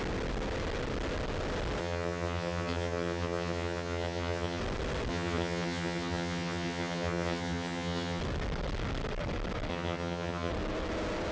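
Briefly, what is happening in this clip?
Oreca FLM09 Le Mans prototype's V8 engine heard from the cockpit at race speed, its pitch climbing repeatedly and stepping down as the driver works through the gears. Heavy wind rush on the microphone runs under it.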